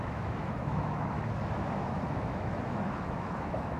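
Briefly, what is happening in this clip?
Steady outdoor background rumble, low and unbroken, with no distinct events standing out.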